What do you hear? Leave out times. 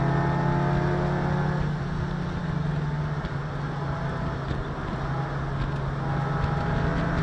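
Race car engine heard from inside the cabin, running hard under load.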